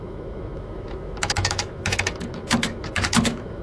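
Typing on a 1981 IBM PC keyboard: short quick runs of key clicks, starting about one and a half seconds in, with brief pauses between the runs.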